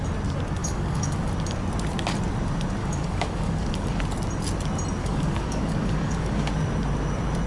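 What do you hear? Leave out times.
Street ambience: a steady low rumble of city traffic, with scattered light clicks and small jingles over it.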